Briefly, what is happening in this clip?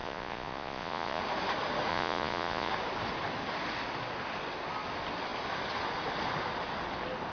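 Sea waves washing in a steady rush with wind, swelling and easing slowly.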